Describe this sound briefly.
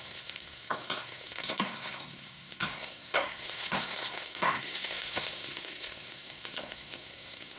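Chopped onion and garlic sautéing in hot oil in a stainless steel pan.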